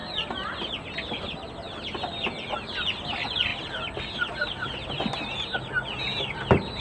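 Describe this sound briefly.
A flock of chickens peeping and clucking, a dense, unbroken chatter of many short high chirps.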